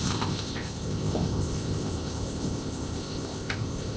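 Crushed garlic cloves frying in hot oil in a small saucepan: a steady sizzle and bubble as they turn golden. A low steady hum runs underneath, and there is one faint click near the end.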